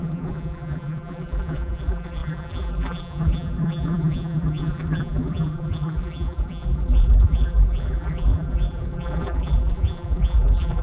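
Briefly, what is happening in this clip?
Outdoor ambience of a steady low rumble, with an insect chirping in a fast, even rhythm through it.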